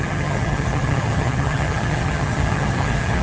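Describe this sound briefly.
Dogs at play giving a few short, scattered barks and yips.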